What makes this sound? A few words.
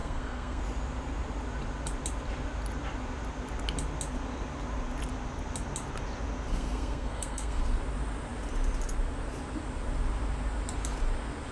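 computer clicks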